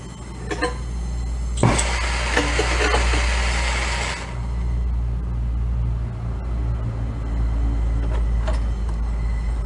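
Jeweller's gas torch being lit: a couple of small clicks, then a sharp pop about one and a half seconds in, a loud hiss of gas for about two and a half seconds, and after that a steadier, lower rush of the burning flame.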